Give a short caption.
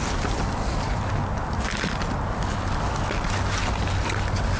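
Gloved hands digging through and breaking apart a block of potting soil on a plastic tarp: soil crumbling and rustling, with scattered sharp knocks as red potatoes are picked out and dropped into a plastic saucer. A steady low hum runs underneath.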